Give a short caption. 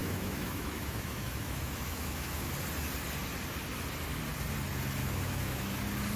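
Road traffic on wet tarmac: a steady hiss of tyres on the wet road.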